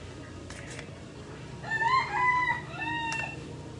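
A single drawn-out animal call, starting about two seconds in and lasting about a second and a half, rising at first and then held, in two parts with a short break.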